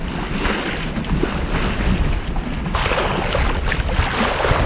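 Wind buffeting the microphone over the rush of sea water along a sailboat's hull while under way; the hiss grows stronger about three seconds in.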